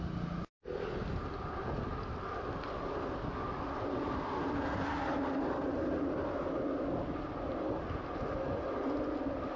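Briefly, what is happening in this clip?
Wind rushing over the camera microphone together with tyre and road noise from a mountain bike riding on paved road.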